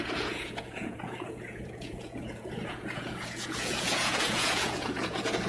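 Strong wind gusting and buffeting the microphone, growing louder about three seconds in, over a steady low hum.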